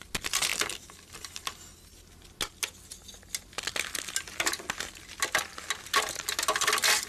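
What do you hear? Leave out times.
A sun-dried, glitter-coated powder cylinder crushed between bare hands, cracking and crunching as it breaks into chunks and powder.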